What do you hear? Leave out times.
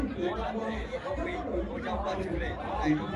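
Many people talking over one another: the steady chatter of a crowded room of guests, with no single voice standing out.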